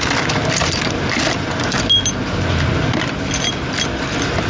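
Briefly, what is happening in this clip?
Loose steel nuts, bolts and scrap parts clinking and rattling as a hand rummages through a bag of hardware, with a length of rusty roller chain rattling as it is pulled out.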